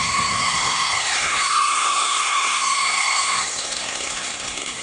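DeWalt electric buffer spinning a polishing pad on car paint with a steady high whine. Its pitch sags briefly about a second in and recovers. The whine then stops about three and a half seconds in.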